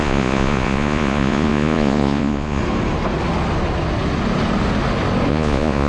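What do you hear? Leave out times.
Wind buffeting the microphone of a camera riding on a moving electric scooter, a steady low rush, mixed with surrounding city traffic.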